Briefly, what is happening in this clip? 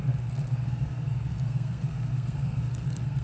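A steady low machine hum from the automatic skewer-rotating charcoal grill and its ventilation.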